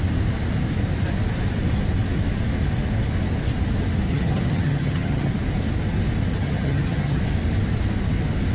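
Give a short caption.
Steady low rumble of airflow and engine noise inside the cabin of an Airbus A380 descending on approach to land.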